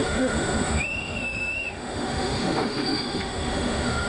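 Railway wagon creeping along the track, its steel wheels giving a short high squeal about a second in and a fainter high squeal later, over steady train noise.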